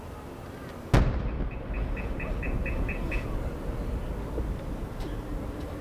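An aerial firework shell bursting with one sharp, loud bang about a second in, followed by a long low rumbling echo. A short run of quick, evenly spaced high beeps follows the bang.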